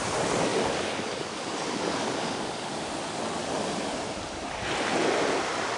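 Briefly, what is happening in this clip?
Small waves washing onto a sandy beach, with wind buffeting the microphone.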